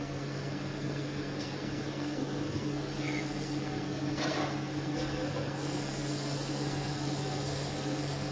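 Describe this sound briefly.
Steady low hum inside the cabin of an Alexander Dennis Enviro 300 single-decker bus, its diesel engine idling while stopped.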